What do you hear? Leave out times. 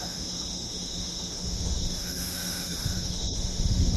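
A steady chorus of insects buzzing.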